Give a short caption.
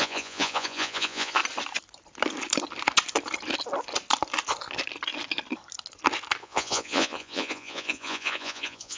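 Close-miked mouth sounds of eating a seafood boil in thick sauce.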